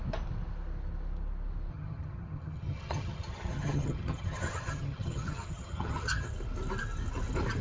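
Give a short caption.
Hands working a bulb out of a stadium floodlight's socket.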